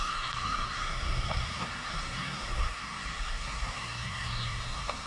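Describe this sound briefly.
Small toy drone's propellers buzzing steadily in the air, with a few sharp clicks scattered through.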